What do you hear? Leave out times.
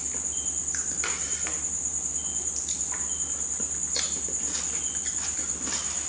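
Noodle-eating sounds: chopsticks clicking and scraping in a plastic bowl of noodle soup.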